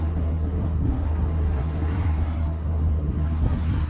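A steady low mechanical hum, like an engine running, under wind buffeting the microphone and small waves washing onto a sandy shore.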